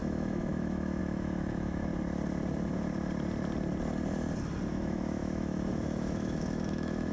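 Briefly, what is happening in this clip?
2020 Honda CRF250R's single-cylinder four-stroke engine running under steady throttle while riding.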